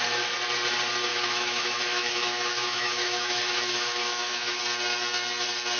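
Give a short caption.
A pair of large Tesla coils firing, their arcs streaking from the two toroids into the air and across to each other, giving a loud, steady, pitched buzz with a sizzling hiss over it.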